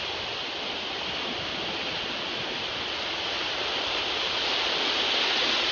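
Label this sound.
surf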